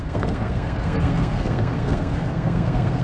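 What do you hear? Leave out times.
Medium-size intercity bus under way, heard from inside the cabin: a steady engine drone over road and body rumble.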